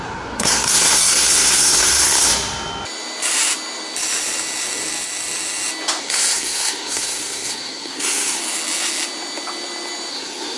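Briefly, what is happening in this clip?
Welding in the workshop.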